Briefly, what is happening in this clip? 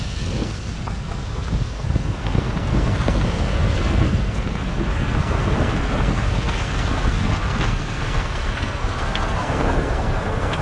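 Wind noise on a microphone mounted outside a moving Mitsubishi Montero, over the steady rumble of its tyres on a gravel track, with small crackles from the stones.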